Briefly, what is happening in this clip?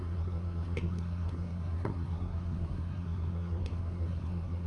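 A steady low hum runs under the scene.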